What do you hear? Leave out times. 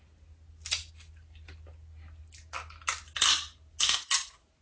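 Snow crab leg shell being cracked and snapped apart: a few scattered crunches.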